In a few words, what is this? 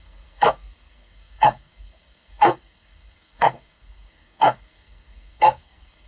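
clock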